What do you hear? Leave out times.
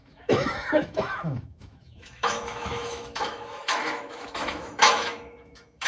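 Irregular metal knocks and clattering of scaffolding parts being handled, with a few longer stretches of scraping.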